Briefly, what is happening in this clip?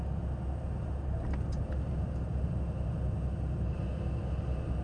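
Vehicle driving at about 40 km/h, heard from inside the cab: a steady low engine hum with road and tyre noise.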